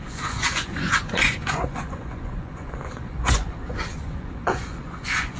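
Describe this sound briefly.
Paper rustling and soft taps of a paperback manga volume being handled, its dust jacket and pages opened and turned, in several short separate rustles.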